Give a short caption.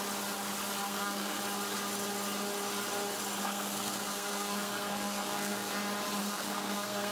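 Hydro excavator working: a steady machine drone with a strong low hum from the vacuum system and truck, over a continuous hiss as the high-pressure water lance cuts the soil and the vacuum tube sucks up the loosened slurry.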